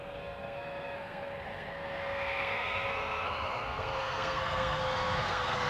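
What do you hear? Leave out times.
Bombardier CRJ200 regional jet landing, its two rear-mounted turbofans giving a steady whine that slowly falls in pitch.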